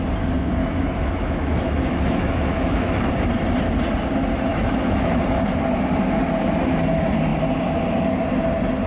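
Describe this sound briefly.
Electric-hauled freight train rolling past.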